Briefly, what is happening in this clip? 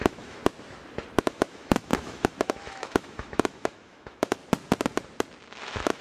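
Aerial fireworks shells bursting in a rapid, irregular string of sharp bangs, densest in the first two-thirds.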